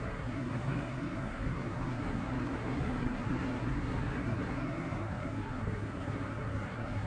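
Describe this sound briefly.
Ferry engines running: a steady low drone with a constant hum in it.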